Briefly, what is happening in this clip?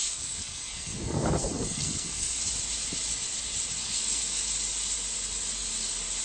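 Steam locomotive and its coaches passing close by, with steady steam hissing that grows louder as the engine nears.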